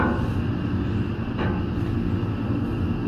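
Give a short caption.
Steady rumble and hum of a detachable eight-person pulse gondola cabin travelling on its haul rope out of the top station, heard from inside the cabin. A few sharp clunks break in.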